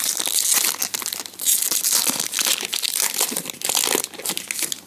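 Foil wrapper of a 2012 Topps football card pack being torn open and crinkled by hand, in several bursts of rustling and ripping.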